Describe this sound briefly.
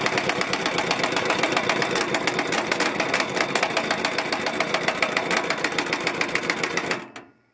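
Large Ingersoll Rand air impact wrench hammering on a nut in several bursts.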